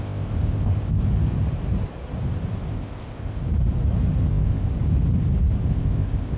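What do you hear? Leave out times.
Wind buffeting the camera microphone in irregular gusts of low rumble.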